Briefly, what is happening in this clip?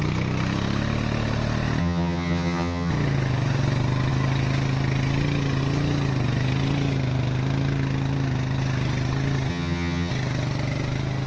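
Honda Rancher 420 ATV's single-cylinder four-stroke engine running under throttle through mud and water, its pitch rising and falling as the throttle is worked.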